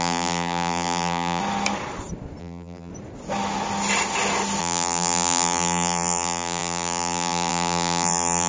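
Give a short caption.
Wood lathe running with a steady motor hum while the spinning wooden blank is sanded by hand, a continuous hiss of abrasive rubbing on the turning wood.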